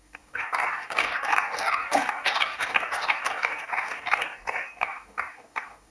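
Audience applauding for about five seconds: many hands clapping, starting about half a second in and dying away near the end.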